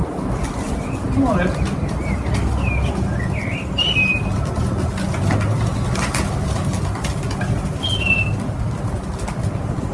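A few faint, short, high bird chirps and squeaks, a cluster in the first half and another near the end, over a low steady background rumble.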